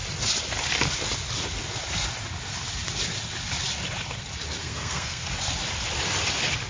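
Steady rain falling on leaves and water, with a few brief rustles and knocks.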